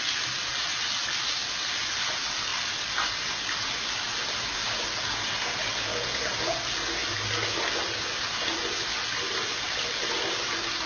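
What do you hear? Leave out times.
Bidet tap running steadily, its stream splashing into the ceramic bowl.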